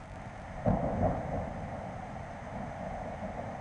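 Thunder: a sudden clap about a second in, a second peak just after, then a rolling rumble that carries on over a steady background hiss.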